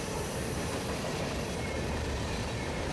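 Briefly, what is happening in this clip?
CSX freight train's cars, mostly covered hoppers, rolling past at speed: a loud, steady rumble and clatter of steel wheels on rail. Brief high-pitched wheel squeals come and go several times.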